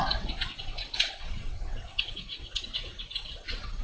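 Computer keyboard typing: a run of light, irregular key clicks, several a second.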